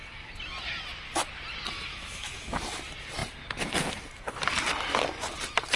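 Footsteps of a hiker walking on a dirt bush track: an irregular run of steps, more of them in the second half.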